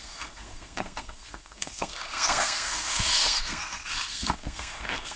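A page of a large hardcover picture book turned by hand: a soft paper rustle and slide about two to three and a half seconds in, with scattered light clicks and taps on the paper before and after.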